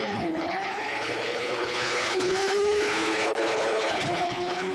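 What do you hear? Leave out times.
Autocross buggy engine running loud at high revs under hard acceleration.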